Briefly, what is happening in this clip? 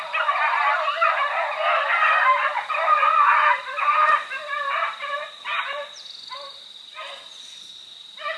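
A pack of beagles baying on a rabbit's trail.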